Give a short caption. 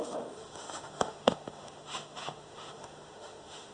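Condiment containers being handled and set down on a table: a scattered run of light knocks, scrapes and rustles.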